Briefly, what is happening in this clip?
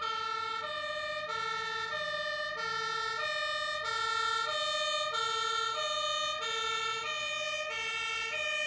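German two-tone siren (Martinshorn) on a fire engine, an HLF 20/24, sounding its alternating two notes as the truck drives past.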